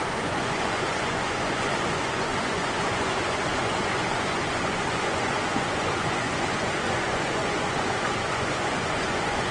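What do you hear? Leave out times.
Water rushing and splashing down the stepped pools of a stone fish ladder.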